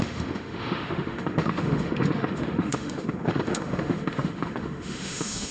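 Fireworks going off: irregular sharp bangs and crackles over a low rumble. A high hiss starts about five seconds in.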